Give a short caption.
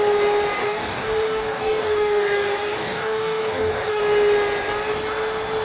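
Compact plunge router with a straight bit running and plunge-cutting a mortise in wood, guided by a bushing in a jig. It gives a steady high whine that dips slightly in pitch now and then as the bit takes its cuts.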